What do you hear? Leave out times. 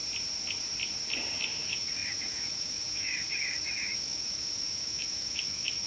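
Birds calling in short, fast trills and chirps, in repeated bouts, over a steady high-pitched insect drone.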